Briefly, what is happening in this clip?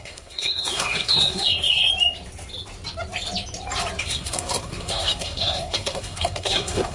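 Caged birds cooing low and repeatedly, over clicks and rattles from a wire cage being handled.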